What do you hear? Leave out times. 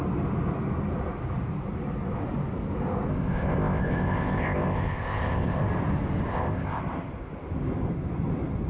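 Wind buffeting the microphone, a steady uneven rumble, with a fainter engine-like drone mixed in.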